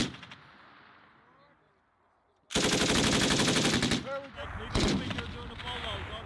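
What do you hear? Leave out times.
Belt-fed machine guns, an M249 among them, firing in fully automatic mode.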